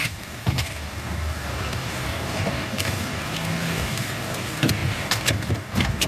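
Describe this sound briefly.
Fried chicken being bitten and chewed.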